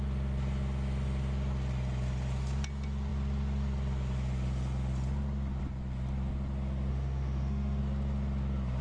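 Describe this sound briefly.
Mini excavator engine running steadily under working load, its pitch shifting a few times as the hydraulics take up the rake's digging, with scattered cracks and snaps from weeds and brush being ripped out by the rake.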